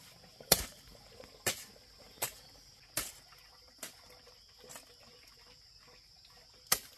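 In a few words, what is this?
hand tool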